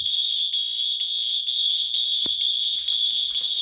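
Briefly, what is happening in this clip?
Wheelock MT fire alarm horn sounding its high-pitched march-time horn tone, loud, with the system in alarm from a pulled manual station.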